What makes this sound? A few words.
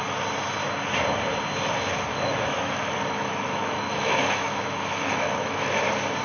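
vacuum cleaner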